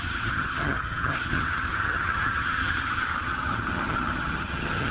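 Steady rush of freefall wind over a GoPro in a wingsuit flight, a constant loud roar of air on the microphone with a low rumble underneath.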